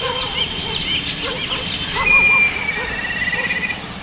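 A chorus of birds calling: many short rising-and-falling calls repeated over and over, with thin high trills running steadily behind them.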